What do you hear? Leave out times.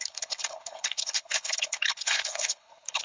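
Metalworking on a steel gas-cylinder stove: short, cut-together stretches of crackling arc welding and tools scraping and squealing on steel.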